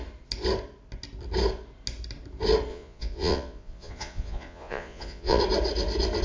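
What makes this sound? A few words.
metal file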